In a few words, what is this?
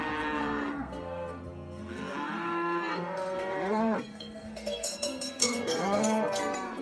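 cow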